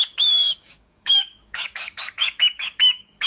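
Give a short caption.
Cockatiel chirping and warbling in a fast run of short, high chirps, repeating one clear whistled note over and over.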